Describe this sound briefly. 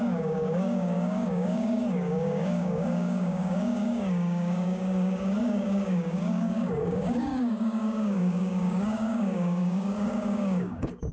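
FPV racing drone's brushless motors whining, the pitch rising and falling continuously with the throttle.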